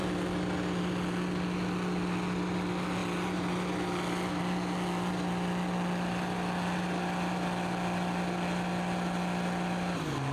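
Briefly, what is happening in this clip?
Pulling tractor's diesel engine held at high revs under full load as it drags a weight-transfer sled.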